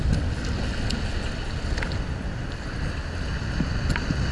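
Wind rumbling on the microphone over the wash of small surf on the beach, with a few short sharp ticks.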